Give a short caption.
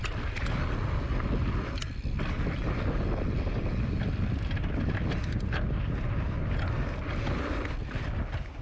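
Wind buffeting the camera microphone on a mountain bike riding down a rocky dirt singletrack, with scattered knocks and rattles of the bike over stones.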